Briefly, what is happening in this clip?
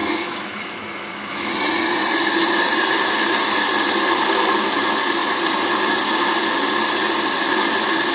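Indesit front-loading washing machine filling with water: after two faint clicks.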